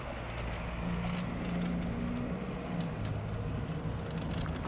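Bicycle rolling over cobblestones: a continuous rumble and rattle from the tyres and the handlebar bag as it shakes over the bumps. A low steady drone joins about a second in.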